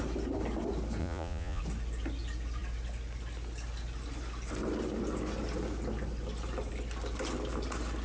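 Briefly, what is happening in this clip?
Kittens pawing at a plastic ball-track cat toy with a cardboard scratch pad.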